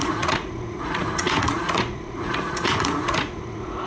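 Vivitar 5000 AF slide projector's slide-change mechanism cycling three times, about a second and a half apart. Each cycle is a short run of clicks and clacks as the round tray advances and a slide is pushed into the gate, over the steady hum of the projector's cooling fan.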